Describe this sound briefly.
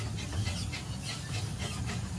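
Miniature park train running along its track.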